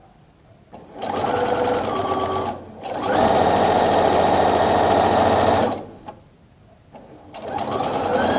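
Brother electric sewing machine stitching along a folded fabric binding tape in three runs with short pauses between, the motor speeding up at the start of a run and slowing down at its end.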